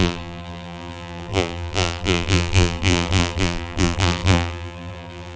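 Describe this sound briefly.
Bread dough being kneaded by hand on a stainless steel worktable.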